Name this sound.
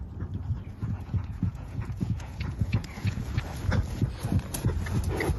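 horse hooves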